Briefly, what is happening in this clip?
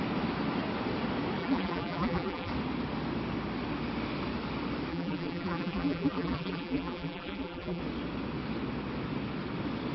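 Steady city street noise, mostly the hum of road traffic.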